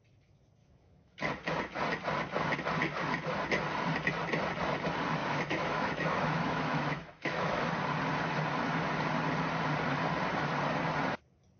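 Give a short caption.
Countertop food processor chopping tomatoes, onions and peppers into salsa.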